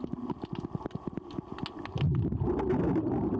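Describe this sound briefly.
Underwater sound picked up through a camera's waterproof housing: a constant crackle of sharp clicks over low, gurgling rumbles of moving water that swell several times.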